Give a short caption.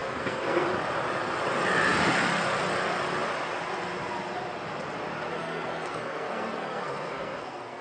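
Street traffic noise.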